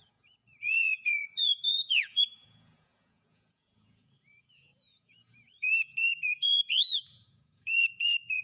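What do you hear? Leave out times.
Oriental magpie-robin (kacer) singing.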